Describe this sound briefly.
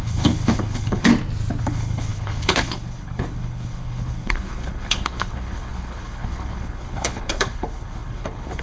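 Scattered clicks and knocks of a plastic cargo sill trim panel being unclipped, lifted and handled, over a steady low hum.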